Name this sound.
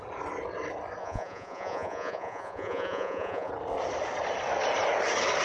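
lightsaber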